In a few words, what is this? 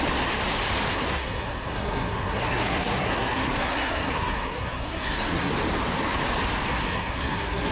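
surf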